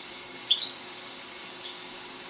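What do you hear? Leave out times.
Caged European goldfinch singing.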